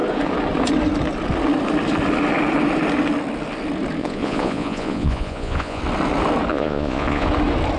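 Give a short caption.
Electric mountain bike ridden fast down a gravel trail: knobby tyres rumbling over gravel and wind buffeting the microphone. A steady hum from the Yamaha mid-drive motor comes and goes in spells.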